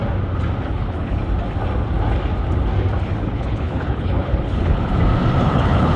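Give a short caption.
Articulated B2-class tram approaching and passing close, its motors and steel wheels running along the rails over steady city traffic noise.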